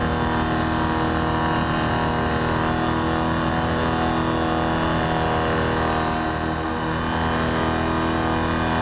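Paramotor engine and propeller running steadily at cruise power, heard up close from the onboard camera in flight, a constant engine note with wind noise.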